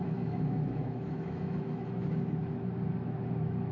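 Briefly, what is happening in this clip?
Metal lathe running steadily, its chuck spinning a steel Model T driveshaft while taking a light finishing cut to bring the diameter to size, with a constant motor hum under the machining noise.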